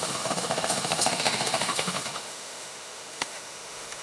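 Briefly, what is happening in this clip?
Scrub-jungle ambience: a steady high insect drone, short bird chirps and scattered sharp cracks like snapping twigs.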